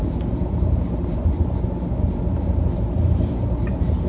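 Pencil scratching on drawing paper in short, quick strokes, about three a second, faint, as the drawing is darkened.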